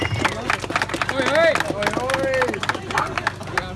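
A small crowd clapping, with people cheering and calling out over the applause.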